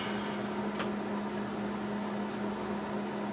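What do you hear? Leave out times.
A steady low hum at one pitch.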